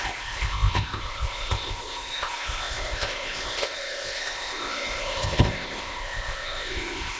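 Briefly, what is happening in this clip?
Roomba robot vacuum running across carpet, a steady motor whine with brush and suction noise.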